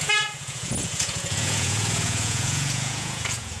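A small motor vehicle passing close by, its engine running with a low, fast pulse that swells in the middle and fades away. A short horn toot sounds near the start.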